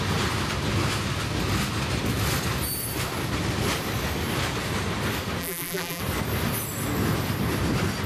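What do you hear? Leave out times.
CSX freight train's loaded centerbeam lumber cars rolling slowly past, steel wheels clattering and rumbling steadily over the rail joints, with short high wheel squeals now and then.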